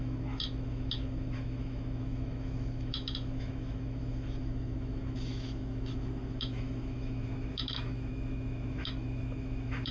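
Russian Kvarts radiation detector clicking at irregular intervals as it counts radiation from rain-wiped paper-towel samples, about fifteen sharp clicks, some in quick pairs or triples. That is well above its normal background rate of a click every 4 or 5 seconds, so the samples are reading elevated.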